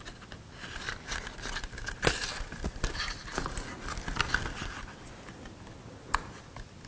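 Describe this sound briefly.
Thread being drawn through stitching holes in a leather case during hand saddle stitching.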